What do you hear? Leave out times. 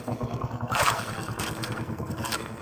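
A few scattered knocks and clatter.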